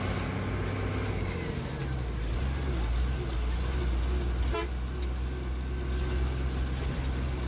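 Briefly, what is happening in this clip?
Engine of a truck or bus heard from inside its cab, running steadily under way.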